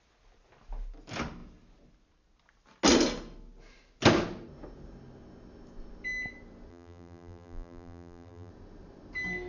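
Emerson microwave oven door opened with a clunk and, just over a second later, shut with a loud sharp clunk. Later come two short keypad beeps, about three seconds apart.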